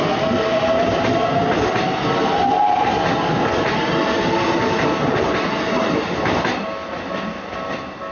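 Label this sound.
train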